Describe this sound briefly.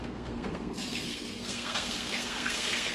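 Garden hose water spraying inside a stainless-steel tank, washing residue off its walls.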